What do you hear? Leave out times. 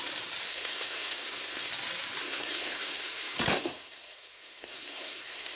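Breaded chicken pieces sizzling in oil in an uncovered frying pan.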